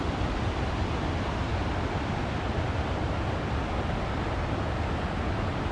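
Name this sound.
river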